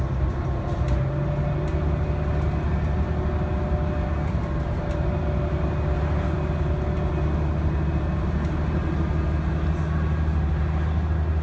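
Cummins ISC inline-six diesel of a 1998 New Flyer D40LF transit bus running steadily, heard from inside the cabin near the rear. Its low engine note steps up slightly about a second in.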